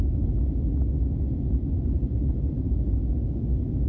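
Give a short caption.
Steady low rumble of engine and airflow noise inside the cabin of an Airbus A321neo airliner climbing after takeoff.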